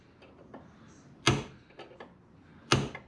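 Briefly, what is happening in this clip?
Hammer blows on the driver-door hinge of a 1999 Jeep Cherokee XJ as the hinge pin is driven.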